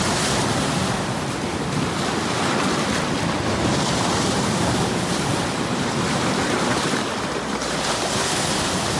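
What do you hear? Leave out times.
Sea waves breaking and washing over shoreline rocks.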